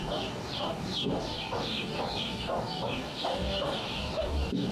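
Chickens calling: a steady run of short, high, falling chirps, about three a second, with lower clucks under them. A sharp knock sounds near the end.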